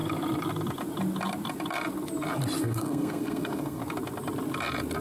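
Fishing reel clicking in a fast, even run while a hooked fish pulls on the line.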